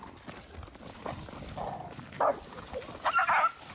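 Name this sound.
dogs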